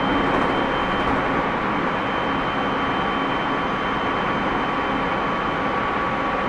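Tobu 30000 series electric train running at steady speed, heard from inside a motor car: even running noise of wheels on rail with a steady high whine that holds one pitch throughout.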